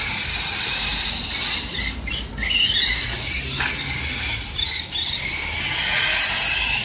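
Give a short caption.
KD Summit S600 RC monster truck's motor whining, rising and falling in pitch again and again as it speeds up and slows down.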